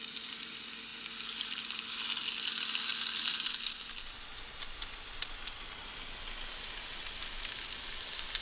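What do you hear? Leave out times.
Tacos frying in hot oil in a skillet.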